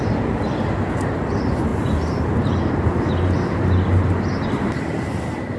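Outdoor city traffic ambience: a steady low rumble of road traffic that swells around four seconds in as a vehicle passes, with short high ticks repeating about twice a second.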